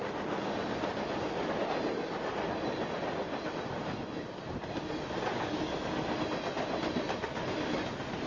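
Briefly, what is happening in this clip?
A CSX coal train's diesel locomotives, mostly EMD SD40-2s with an SD70ACe, approach and pass at speed.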